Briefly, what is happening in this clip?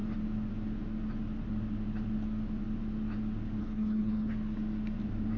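A steady low hum from room machinery or mains, with a few faint light clicks and scrapes of a small metal sculpting tool working clay over a wire armature.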